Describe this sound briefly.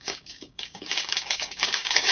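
A shiny foil toy packet crinkling and rustling as it is pulled open by hand.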